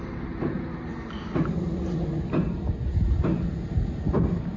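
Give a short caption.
Centurion tank being winched up a steel low-loader ramp.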